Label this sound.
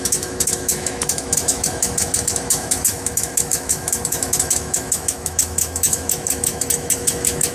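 crossing bell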